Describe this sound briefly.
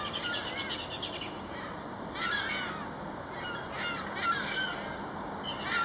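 A flock of gulls circling in the air and calling, many short overlapping calls at once: a racket.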